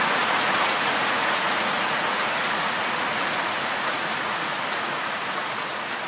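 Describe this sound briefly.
Steady rain falling, a soft even hiss with scattered drop ticks, slowly fading away.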